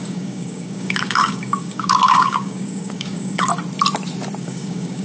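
Pulpy guava fruit drink poured from a spouted plastic pouch into a glass, splashing in three short irregular spurts, the loudest about two seconds in.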